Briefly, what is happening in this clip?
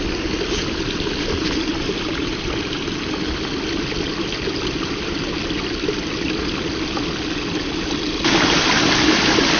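Steady rushing of running water, like a stream or brook.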